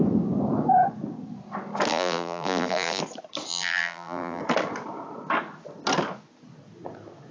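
A crash off a road bend into roadside grass: road noise fades, then a rapid string of sharp knocks and clattering impacts follows between about one and a half and five and a half seconds in, the last one near the end.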